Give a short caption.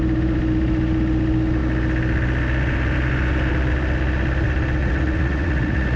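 Land Rover Defender driving at a steady speed: an even engine drone with road noise that holds unchanged throughout.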